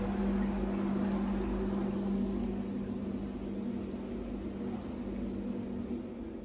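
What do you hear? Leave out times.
Top agitator of a 500 L stainless homogenizer mixer running with its tank empty, on a variable-frequency drive: a steady motor and gearbox hum with a faint high whine.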